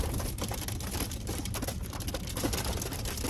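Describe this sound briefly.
Rain pattering on a car's windshield and roof, heard from inside the cabin as dense, irregular sharp taps.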